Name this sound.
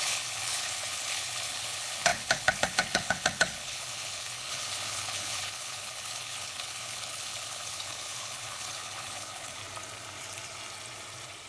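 cooking food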